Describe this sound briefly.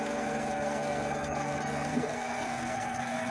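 CNC-converted mini lathe running with its spindle motor and stepper-motor drives whining steadily while a 2-flute end mill bores aluminum.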